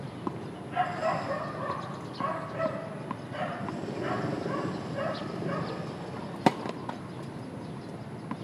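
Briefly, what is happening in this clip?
Tennis balls struck by rackets.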